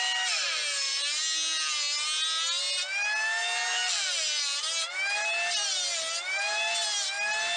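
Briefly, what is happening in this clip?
Electric hand planer starting up and cutting wood in repeated passes.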